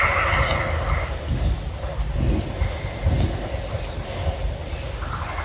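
Steady high-pitched drone of insects in the forest, unbroken throughout, over a faint low rumble.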